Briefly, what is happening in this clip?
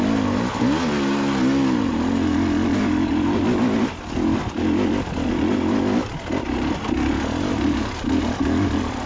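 Enduro dirt bike engine under load on a rocky uphill trail, its pitch rising and falling over and over with the throttle.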